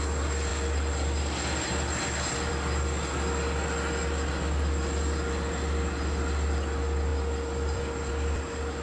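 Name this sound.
diesel locomotive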